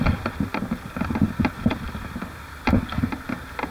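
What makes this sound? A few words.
bicycle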